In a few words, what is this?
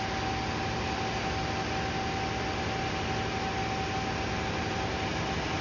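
gas compressor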